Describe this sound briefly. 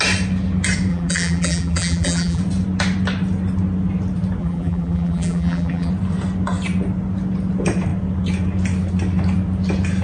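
Forks clinking and scraping on plates as people eat, in scattered light clicks.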